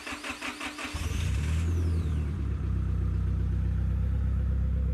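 Nissan Silvia S15's engine being remote-started: the starter cranks rapidly for about a second, then the engine catches and settles into a steady idle, with a brief high falling whistle about two seconds in. It is a little hard to start because the car runs on ethanol and is on a tune.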